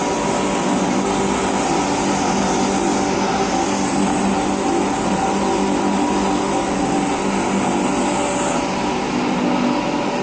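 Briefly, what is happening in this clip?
Small gas-fired drum coffee roaster running early in a roast: a steady mechanical hum from its drum motor and fan.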